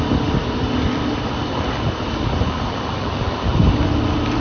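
Heavy diesel machinery running steadily with a low hum, which fades after the first second and comes back near the end, with wind on the microphone. A dull thump sounds just before the end.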